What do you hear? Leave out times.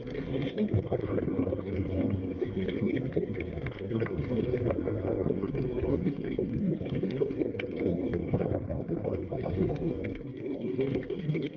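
Muffled underwater bubbling and gurgling as picked up by a camera below the surface, dense and continuous.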